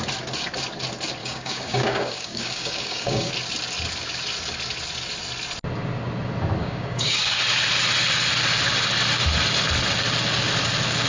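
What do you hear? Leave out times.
Seafood pancake batter stirred in a glass bowl, with light scraping clicks.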